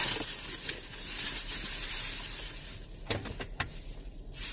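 Plastic rustling and crinkling as items are handled, coming and going, with a couple of light knocks about three seconds in.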